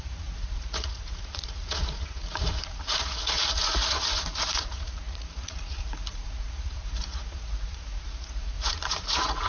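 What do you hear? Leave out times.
A small rodent rummaging through dry straw bedding, in irregular bursts of crackling rustle with quiet gaps between them.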